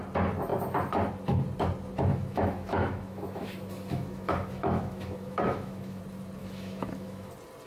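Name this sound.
mortar and pestle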